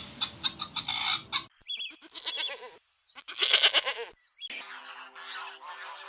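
A quick run of short, sharp calls, then goats bleating twice with a wavering tremble, the second bleat the loudest, then domestic geese honking and cackling in repeated calls.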